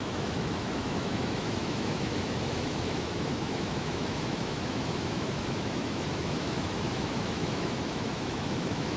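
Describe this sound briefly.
Mountain stream torrent rushing and cascading over rocks through a narrow gorge.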